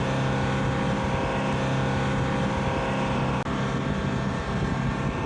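A running engine gives a steady drone: a low hum with several steady tones over a rough rumble, cut off for an instant about three and a half seconds in.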